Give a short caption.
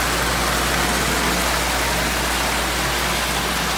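Several Marx toy electric trains running at once around metal track: a steady, continuous noise of the motors and wheels on the rails.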